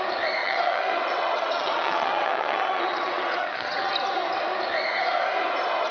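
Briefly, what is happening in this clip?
Basketball game sound on an indoor hardwood court: the ball bouncing and short impacts from play, under continuous voices from the arena.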